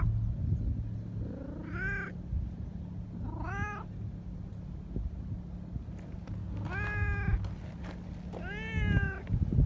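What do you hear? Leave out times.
Brown tabby cats meowing while being stroked.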